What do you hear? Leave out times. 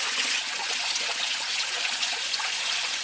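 Small creek water trickling and splashing over a tree root into a shallow pool.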